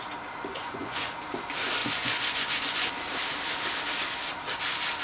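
A paper napkin rubbed and rustled between the hands as fingers are wiped clean, a steady rustle that starts about one and a half seconds in.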